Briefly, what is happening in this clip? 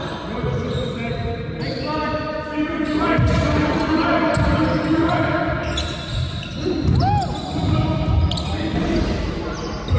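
Basketball game in an echoing sports hall: the ball bouncing repeatedly on the court while players call out to each other.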